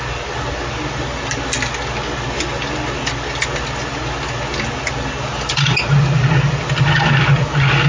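Light clicks from a toy truck and trailer being handled. About five seconds in it is set down with a sharp clack, and it is then rolled along a hard tabletop, its small wheels rumbling and rattling.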